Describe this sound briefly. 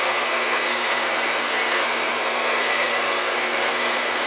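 Emco Super 11 CD metal lathe running steadily, its motor and spindle giving a constant mechanical whine while the cutting tool turns the part. There is a single sharp click late on.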